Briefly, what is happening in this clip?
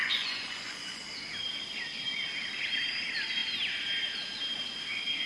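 Many birds chirping and whistling over a steady high tone.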